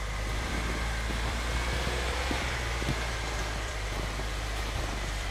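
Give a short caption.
An SUV driving slowly through an off-road rut, its engine running steadily under a constant haze of road and tyre noise.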